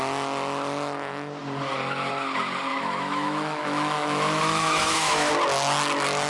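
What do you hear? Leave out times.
Car drifting in circles: the engine is held at high revs, its pitch rising and falling.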